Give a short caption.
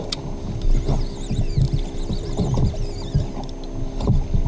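Water slapping and knocking against a fishing kayak's hull, picked up through the boat, with irregular low thumps as the angler works the rod and reel.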